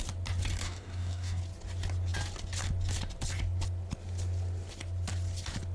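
A tarot deck being shuffled and handled by hand off camera: irregular soft card clicks and slaps. A steady low hum runs underneath.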